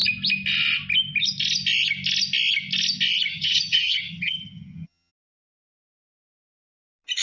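Black-winged myna (jalak putih) singing a long run of rapid, varied notes lasting about five seconds, then after a pause a short second burst of notes near the end, with a low hum under the first run.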